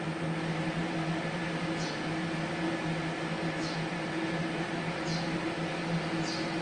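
A TIG inverter welding machine and its cooling unit running at idle, with no arc struck: a steady fan hum with a low drone.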